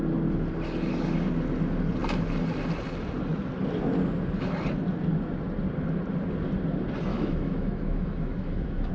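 Boat engine idling with a low hum, under a steady wash of wind on the microphone and water, broken by a few short splashes.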